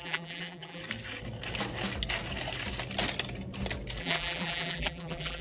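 Close-up chewing of a churro: irregular soft crunches and mouth clicks, over a low steady hum.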